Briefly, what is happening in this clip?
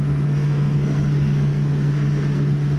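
Cabin noise inside a Boeing 787-8 airliner taxiing on the ground, engines at idle: a steady low hum under an even hiss, unchanging throughout.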